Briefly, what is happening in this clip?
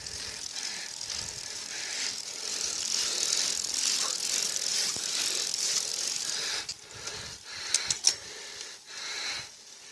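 Road bicycle ridden uphill: a steady hiss of wind and tyres on tarmac, with light rattling from the bike.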